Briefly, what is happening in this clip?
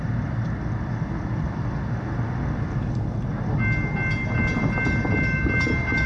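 Railroad crossing signal bell ringing rapidly with evenly repeated dings, over the low rumble of an approaching freight train.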